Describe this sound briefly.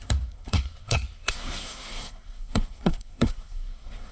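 Hammer driving nails into wooden boards.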